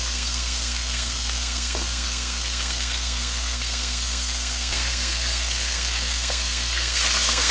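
Flour-coated chicken drumsticks frying in hot vegetable oil in a pan: a steady sizzle with scattered small crackles, growing louder near the end.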